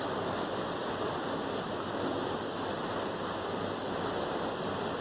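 Mutton karahi masala with yogurt sizzling and bubbling in hot oil in the wok: a steady, even hiss.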